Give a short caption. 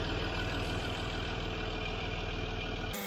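Land Rover Discovery 3 engine idling steadily while its ZF 6HP26 automatic transmission is being filled with oil.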